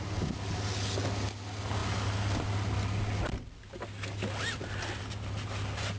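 Someone climbing into a pickup truck's driver's seat: rustling and handling noises, then the door shutting about three and a half seconds in, after which the sound turns duller. A steady low hum from the truck's idling engine runs underneath.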